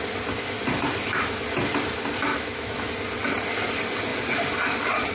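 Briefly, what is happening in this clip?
Steel spoon stirring chopped vegetables, sprouted horse gram and masala powder in an aluminium pressure cooker pot, with irregular clinks and scrapes of the spoon against the pot over a steady hiss.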